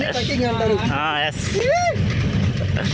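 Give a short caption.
Jeep engine and drivetrain running as it drives over a rough dirt track, a steady low rumble heard from inside the cabin.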